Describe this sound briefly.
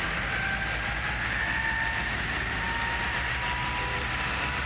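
Several large farm tractors' diesel engines running as they drive slowly past in a line, a steady deep sound.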